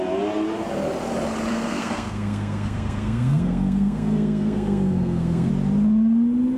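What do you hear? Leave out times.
Loud sports-car engines revving and accelerating, the engine note climbing and dropping in pitch several times.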